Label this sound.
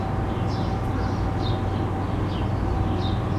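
bird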